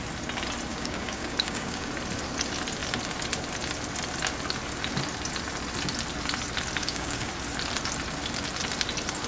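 Thick ribeye steak searing in oil in a very hot cast iron skillet: a steady sizzle with frequent small pops and crackles. Cubes of butter are added and start to melt and fry in the fat.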